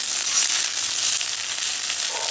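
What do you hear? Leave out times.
Sliced onion sizzling in hot oil in a metal kadai, stirred with a spatula, with a few sharp clicks of the spatula against the pan.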